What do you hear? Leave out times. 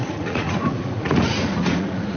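Supermarket checkout conveyor belt motor whirring as it carries groceries forward, with short barcode-scanner beeps and the rustle and knock of items being handled.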